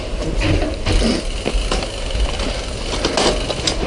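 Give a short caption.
Mountain bike rattling and clattering as it rides over a bumpy dirt trail, with a steady low rumble and many sharp knocks from the bumps.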